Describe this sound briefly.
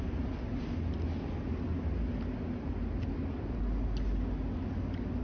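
Steady low outdoor background rumble, like distant traffic, with a faint constant hum and a few light ticks.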